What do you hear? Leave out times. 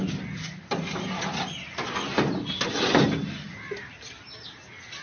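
Repeated scraping and rustling strokes from a brush spreading glue over a thin tin freezer liner sheet, with the sheet being handled.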